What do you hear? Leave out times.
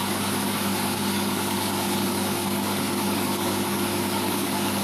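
Steady electrical hum with a constant hiss from reef aquarium equipment such as pumps, running unchanged throughout.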